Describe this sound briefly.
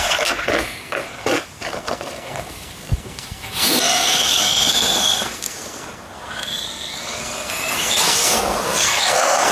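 Team Associated Rival MT10 RC monster truck's brushless electric motor whining, rising and falling in pitch as the truck speeds up and slows down, with a few sharp knocks along the way.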